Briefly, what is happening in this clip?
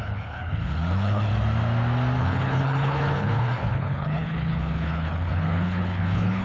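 Off-road 4x4 engines revving up and down under load as one vehicle tows another through deep snow.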